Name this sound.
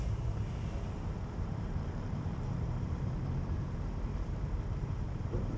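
truck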